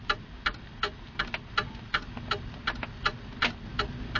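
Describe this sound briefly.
A clock ticking at a steady, fast, even beat, over a low rumble that slowly swells louder.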